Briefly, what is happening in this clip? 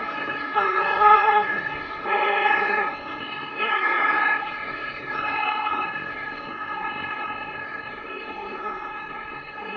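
Two cars pass close by.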